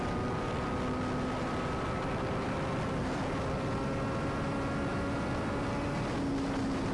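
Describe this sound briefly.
Kawasaki Z900's inline-four engine pulling hard in sixth gear at highway speed, its pitch climbing steadily.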